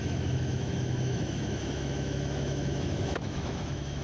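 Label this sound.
engine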